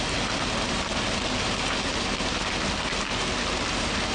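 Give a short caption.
Steady hiss of light rain, with a faint low hum of the heavy truck's diesel engine slowly hauling a barge on a multi-axle transporter trailer.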